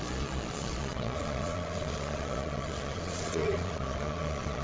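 A steady low background rumble, with faint traces of distant voices.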